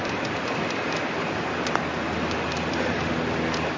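A putter strikes a golf ball once, a light click about two seconds in, over a steady hiss of outdoor noise.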